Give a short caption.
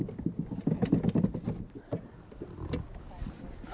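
Choppy lake water lapping against a small fishing boat's hull, with a low rumble of wind on the microphone and scattered sharp knocks and clicks from gear on the boat's deck.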